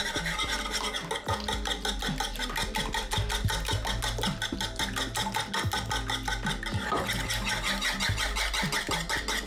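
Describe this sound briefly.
Metal wire whisk beating raw eggs in a bowl.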